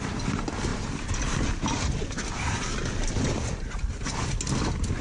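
Footsteps, scrapes and brush rustling of someone scrambling up a steep, brushy rocky slope, with irregular knocks every second or so.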